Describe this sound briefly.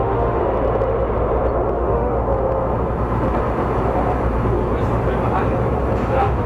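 Steady running noise heard inside a moving tram car: a continuous low rumble of the wheels on the rails.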